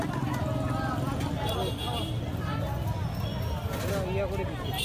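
Busy street ambience: people talking over a steady low rumble of traffic, with a short high-pitched tone near the end.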